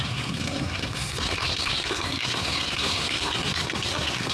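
Battered chicken drumsticks deep-frying in hot oil in a wok: a dense crackling sizzle that grows louder about a second in. A single sharp click comes just before the end.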